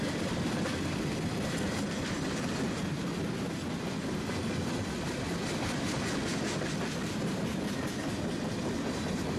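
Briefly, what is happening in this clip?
Empty flatcars of a freight train rolling past close by: a steady, loud rumble and clatter of steel wheels on the rails.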